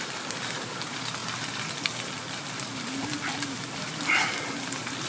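Light rain just starting: a faint hiss with scattered ticks of single drops landing.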